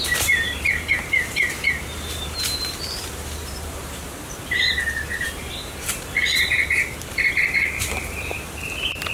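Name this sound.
bird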